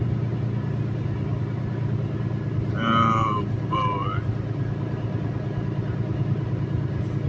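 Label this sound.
truck engine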